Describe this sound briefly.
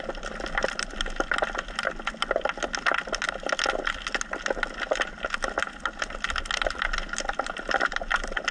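Dense, irregular crackling of countless sharp clicks, heard underwater over a rocky reef: the typical chorus of snapping shrimp.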